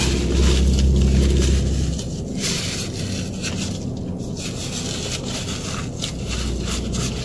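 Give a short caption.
A vehicle going by.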